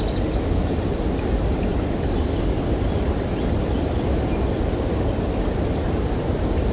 Unnamed Road, Champsecret, France - Quiet Andaine forest
Peaceful place into the heart of the forest.
ORTF
DR 100 MK3
LOM Usi Pro.